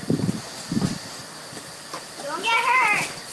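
A child's drawn-out, wavering high-pitched cry lasting under a second, about two and a half seconds in, preceded by two short dull thumps.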